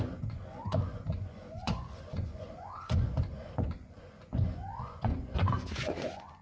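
Perodua Viva rear alloy wheel being rocked back and forth on its hub and pulled, giving repeated knocks and clunks, with a longer scraping rush about five and a half seconds in as the wheel comes off with the brake drum still stuck inside it.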